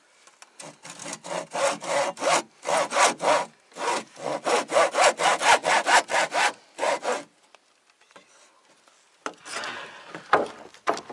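Hand saw cutting through a wooden batten with regular back-and-forth strokes, about three or four a second. The sawing pauses briefly twice, stops for about two seconds past the middle, then starts again near the end.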